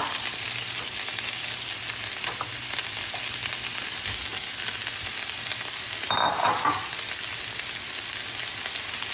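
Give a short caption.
Green beans sizzling in hot oil with softened onion and garlic in a non-stick frying pan.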